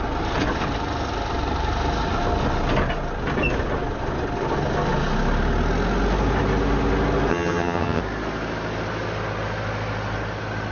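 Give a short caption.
Fortschritt ZT 300 tractor's four-cylinder diesel running steadily, heard close up from its front snow-plough blade.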